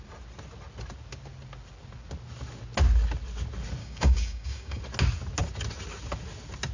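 Plastic dashboard trim panel on a 2015 Honda Fit being pulled off by hand, its retaining clips letting go in sharp clicks, the loudest about two and a half, four and five seconds in, among lighter ticks of plastic being handled.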